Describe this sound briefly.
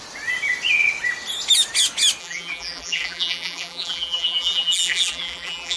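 Rose-ringed (Indian ringneck) parakeets calling: runs of rapid, sharp high-pitched calls come again and again, with softer chattering between them.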